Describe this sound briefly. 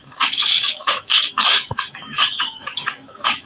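Close-miked eating: chewing and crunching of rice, egg curry and papad eaten by hand, with many short, sharp mouth clicks and smacks at an uneven pace.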